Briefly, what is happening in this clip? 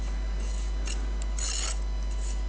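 Steel mason's trowel scraping and spreading mortar over the top of a brick.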